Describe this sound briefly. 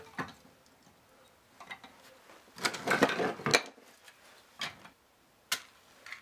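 Clinking and scraping of handled objects.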